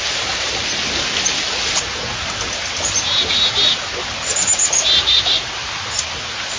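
Small songbirds chirping in short, high calls, some in quick runs of three, coming thicker from about the middle on, over a steady rushing hiss of a stream.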